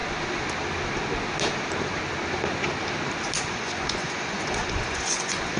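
Shiny plastic gift-wrap sheet rustling and crinkling as it is handled and folded around a box, with a few sharp crackles, the loudest about one and a half seconds in.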